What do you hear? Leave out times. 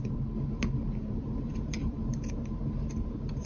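Jewellery pliers clicking faintly and irregularly as they grip and bend small brass pieces.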